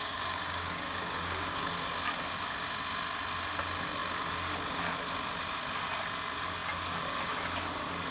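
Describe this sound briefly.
Small electric drum mortar mixer running: a steady motor hum with a low throb that swells and fades as the drum turns and churns sand and cement. Scattered sharp clicks and knocks come through as material is shovelled in.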